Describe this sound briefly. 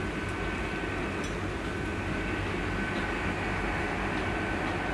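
A Great Western Railway Hitachi Class 800-series intercity train moving slowly past.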